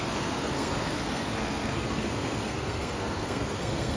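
Rows of tall ornamental fountain jets spraying and splashing down into a pool, a steady rushing hiss.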